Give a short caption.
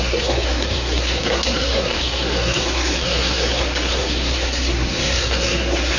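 Dachshund–basset hound mix puppies wrestling on puppy pads.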